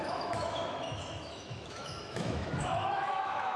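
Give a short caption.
A handball bounced on a wooden sports-hall court.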